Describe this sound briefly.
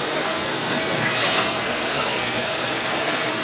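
Hardinge T42 CNC lathe running.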